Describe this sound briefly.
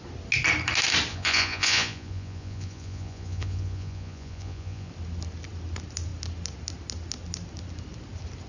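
Plastic lipstick tubes clicking and rubbing as they are handled and uncapped.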